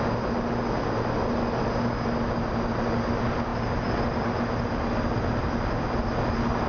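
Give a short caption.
TBS Discovery Pro quadcopter's electric motors and propellers running steadily in flight, heard from the onboard camera. It is a steady hum with a thin high whine over a broad rush of air.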